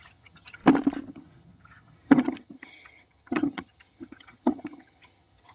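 Four short, dull knocks, spaced about a second apart, each dying away quickly.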